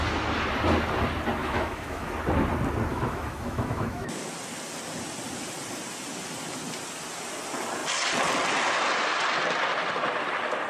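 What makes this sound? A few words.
thunderstorm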